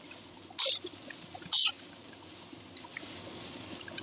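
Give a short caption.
Spaghetti sizzling in oil in a metal wok as it is stir-fried, with a steady frying hiss and four short, sharp scrapes of the spatula against the wok.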